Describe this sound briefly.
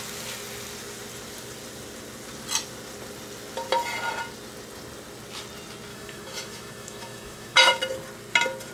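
Fish and greens sizzling in a lidded cast iron skillet, a steady frying hiss with a little moisture from hard cider in the pan.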